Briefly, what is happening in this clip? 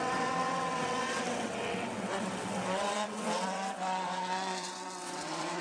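Several small race cars on a dirt and grass autocross track, engines revving hard, their pitch climbing and dropping again and again with gear changes and lift-offs as the cars pass.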